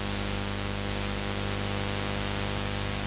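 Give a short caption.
Steady electrical hum with an even hiss and nothing else: the empty soundtrack of a silent film.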